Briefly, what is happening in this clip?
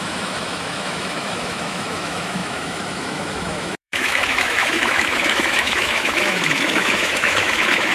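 Water spilling over rocks into a pool from a small cascade: a steady rush.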